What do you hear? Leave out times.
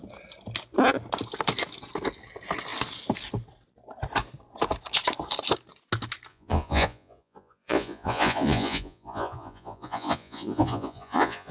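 Hands handling shrink-wrapped trading card boxes: irregular crinkling and tearing of plastic wrap, rustling cardboard and light thunks as boxes are moved and set down.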